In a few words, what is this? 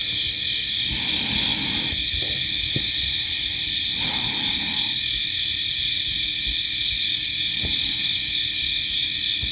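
insects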